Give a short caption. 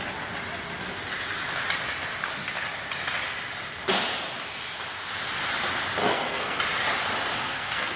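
Ice hockey play heard in a rink: a steady din of skating and play, broken by several sharp knocks of sticks and puck.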